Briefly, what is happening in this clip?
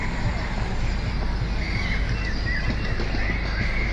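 Recorded woodland animal sounds played over a light trail's speakers: frog croaks and many short bird chirps and calls, with a few held whistling notes. A steady low rumble runs underneath.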